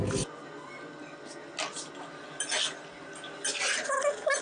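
A low hum cuts off suddenly, followed by a few scattered light knocks and clinks of kitchen utensils and cookware. Near the end, a quick run of short, pitched sounds begins.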